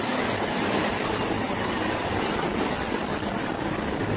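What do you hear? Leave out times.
Propeller airplane in flight, heard inside the cabin: a steady loud drone of engines and rushing air. Its deep propeller hum fades and returns several times.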